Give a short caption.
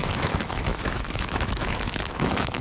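Plastic bag of bird feed being handled and shaken out: a continuous crackly rustle with many small clicks and crinkles.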